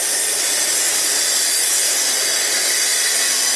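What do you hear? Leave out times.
Festool plunge-cut track saw running steadily along its guide rail, cutting straight across the crooked ends of hardwood floorboards.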